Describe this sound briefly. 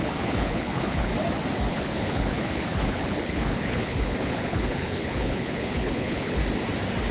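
Steady rush of white water as a rocky mountain stream cascades over boulders.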